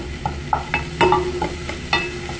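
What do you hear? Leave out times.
Chopped garlic frying in oil in a metal pot, stirred with a wooden spoon.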